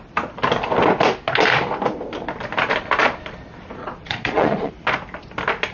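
Plastic lip gloss tubes clicking and clattering against each other and a clear acrylic drawer organizer as they are shuffled and rearranged by hand, in a quick, irregular run of clicks.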